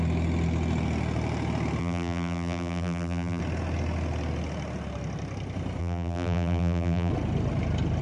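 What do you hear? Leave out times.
Sonalika DI-740 III tractor's three-cylinder diesel engine running under heavy load as it pulls a loaded trolley through loose sand.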